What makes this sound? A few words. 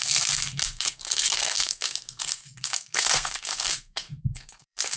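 plastic wrapper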